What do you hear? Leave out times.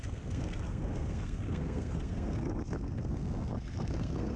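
Heavy wind buffeting on the microphone of a handlebar or chest-mounted action camera while riding a road bike along a gravel path, a steady loud rumble with some gritty tyre noise from the gravel underneath.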